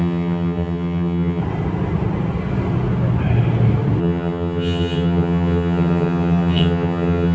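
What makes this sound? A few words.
road traffic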